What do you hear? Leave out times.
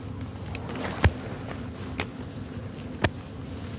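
Insects buzzing steadily in grass.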